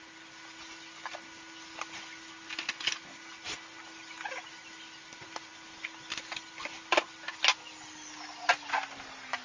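A frying pan heating on the stove, giving scattered sharp ticks and crackles over a steady hum that slides down in pitch over the last few seconds. Near the end there is a louder brief clatter as sliced shallots drop into the pan.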